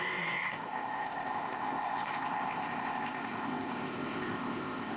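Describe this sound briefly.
Kawasaki KH250 two-stroke three-cylinder engine running loud as the motorcycle rides past.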